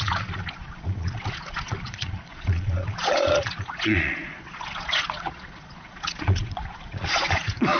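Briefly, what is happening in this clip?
Water lapping and splashing against the hull of a wooden outrigger boat in irregular bursts, a few splashes stronger than the rest.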